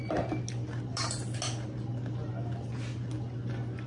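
Cutlery clinking against a bowl as food is scooped up: one sharp clink about a third of a second in, then a few lighter clinks about a second later, over a steady low hum.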